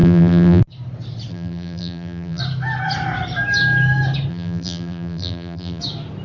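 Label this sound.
rooster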